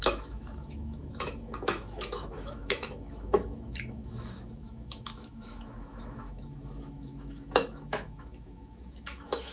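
Metal forks clinking and scraping against glass bowls during eating, in a dozen or so sharp clinks at irregular intervals.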